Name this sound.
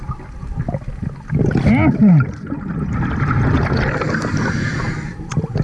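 underwater bubbles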